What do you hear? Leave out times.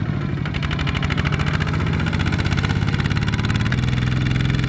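Kubota walking tractor's single-cylinder diesel engine running steadily while pulling a trailer loaded with rice bags.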